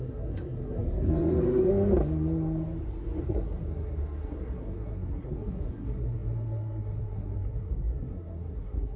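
Mercedes-AMG C43's twin-turbo V6 and exhaust heard from inside the cabin, pulling hard with a rising note, then dropping in pitch at an upshift a little under two and a half seconds in. After the shift it runs on with the note slowly falling.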